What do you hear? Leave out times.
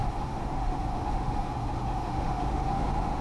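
Royal Enfield Himalayan motorcycle under way, its engine running steadily at an even pitch.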